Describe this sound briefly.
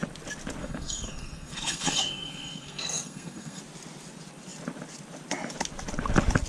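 Metal motorcycle muffler being twisted and worked by hand onto the exhaust link pipe, a quick rattling scrape of metal on metal.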